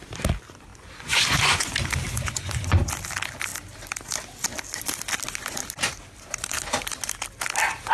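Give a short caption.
Thin plastic bag crinkling and rustling as it is handled and pulled open, in many short crackles.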